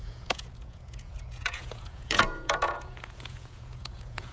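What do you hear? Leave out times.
Handling noises: scattered knocks and rustles as a wooden garden stake is pulled up beside a potted plant.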